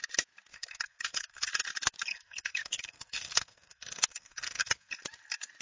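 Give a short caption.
Workshop handling sounds from hand tools and sheet-metal parts.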